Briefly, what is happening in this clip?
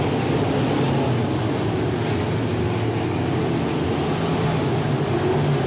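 A field of IMCA modified dirt-track race cars lapping the track, their V8 engines running at racing speed and blending into one loud, continuous sound.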